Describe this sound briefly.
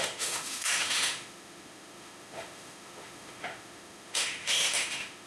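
Pentax K-01 camera autofocus driving the lens.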